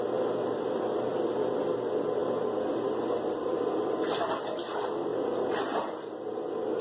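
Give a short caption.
Water running steadily from a bathtub faucet.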